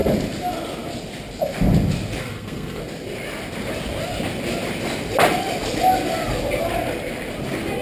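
A single sharp crack about five seconds in, over a quiet background, with a dull low thud about one and a half seconds in.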